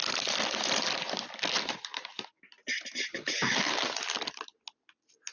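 Clear plastic bag crinkling as hands handle it. It crackles densely for about two seconds, then in scattered crackles with a short burst near the middle.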